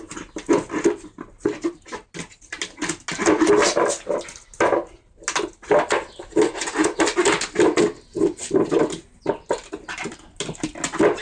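Dog growling in short, irregular bursts while pawing and nosing its empty water bowl, which knocks and scrapes against the concrete floor with many sharp clicks.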